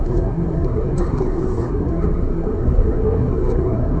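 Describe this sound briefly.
Land Rover Discovery 4 crawling in low range over a rutted, muddy track, heard from inside the cabin: a steady low engine drone with a few sharp clicks and knocks from the bumps.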